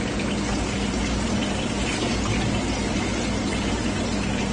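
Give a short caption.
Ripe plantain slices sizzling steadily in hot oil in a frying pan, with a few light clicks of a utensil against the pan as the slices are turned.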